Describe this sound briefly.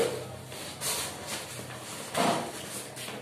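Cardboard box flaps and plastic packaging being handled.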